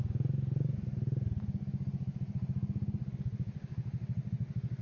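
Motorcycle engine running at low revs with a rapid, even beat. It is a little louder in the first second and a half, then settles to a steady note.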